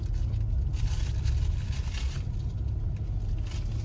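Low, steady rumble of a car driving on a paved road, heard from inside the cabin. A louder hiss rises over it for about a second and a half, starting about a second in.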